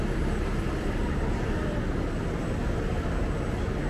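Steady rumble of city street traffic, with a double-decker bus running close by in the road.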